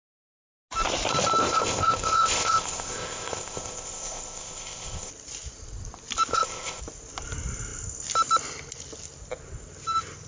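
Metal detector giving short, high beeps as a handful of soil is passed over its search coil, signalling a metal target in the soil. The sound starts about half a second in with a quick run of about six beeps, then comes back as pairs of beeps twice more, with rustling of soil and grass in between.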